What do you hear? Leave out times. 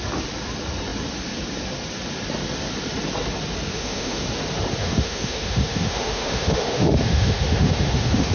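Steam locomotive 76084, a BR Standard Class 4MT 2-6-0, standing with steam hissing steadily.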